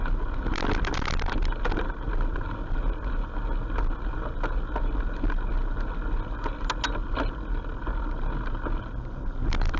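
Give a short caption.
Steady low rumble and rattle of a two-wheeler riding over a bumpy dirt trail, picked up through a camera fixed on the handlebars, with sharp knocks and clatters from bumps at irregular moments throughout.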